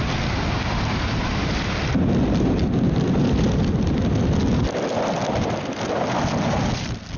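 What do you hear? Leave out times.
Storm-force wind gusting hard across the microphone, a loud rumbling buffeting that swells and eases with each gust.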